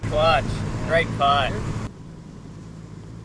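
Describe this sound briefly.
A steady low mechanical hum at a few even pitches runs throughout.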